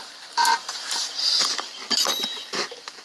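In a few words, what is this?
ratchet wrench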